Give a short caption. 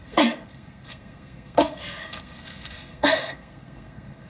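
A woman retching with nausea.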